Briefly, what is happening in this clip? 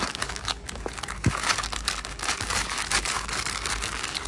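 Hands handling and opening a cardboard cookie box, with sharp taps and clicks of the cardboard.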